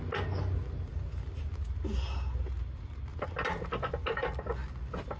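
Steel pin being worked into the pin bore of an excavator arm: sharp metal clicks and knocks, one shortly after the start and a quick run of them in the second half, over a low steady engine hum.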